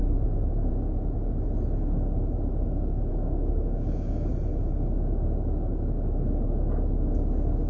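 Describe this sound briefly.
Jeep Wrangler's engine running steadily at low speed, heard from inside the cabin.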